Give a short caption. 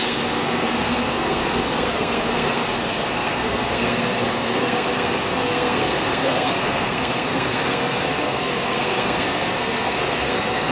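Steady drone of idling double-decker coaches, engines and air-conditioning running, in an enclosed concrete bus terminal.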